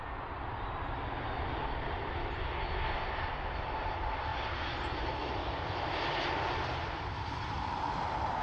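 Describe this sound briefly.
Jet airliner engines running loudly through a landing: a Ryanair Boeing 737 MAX with CFM LEAP-1B turbofans touching down and rolling out, the noise swelling and easing.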